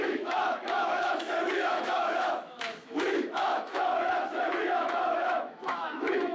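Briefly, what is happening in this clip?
A dressing room full of footballers chanting and singing together in celebration, many loud male voices in repeated phrases, recorded on a phone.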